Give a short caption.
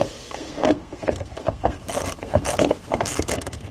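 Small metal parts and tools clinking and rattling as they are handled.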